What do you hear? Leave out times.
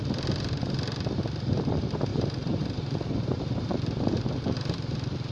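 Small motorcycle engine running at a steady cruise on a rough dirt and gravel road, with tyre and gravel noise and a few bumps from the uneven surface.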